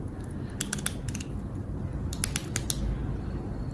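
Unidirectional rotating bezel of a Revue Thommen Diver XL dive watch, steel with an aluminium insert, turned by hand and ratcheting: two quick, faint runs of clicks, one about a second in and another just past two seconds.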